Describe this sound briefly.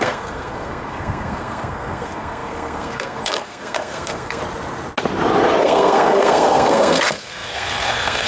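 Skateboard on concrete: several stretches of wheels rolling, broken by many sharp clacks of the board popping and landing.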